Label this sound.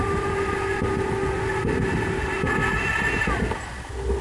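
wind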